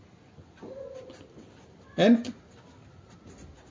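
Ballpoint pen writing on paper: faint scratching strokes as letters are written, broken once by a single spoken word a little after the middle.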